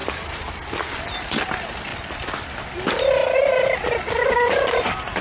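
Footsteps crunching at a walking pace on a stony dirt track, with two drawn-out high-pitched calls about three seconds in, the loudest sound.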